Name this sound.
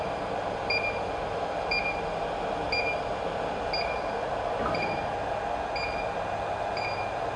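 rework station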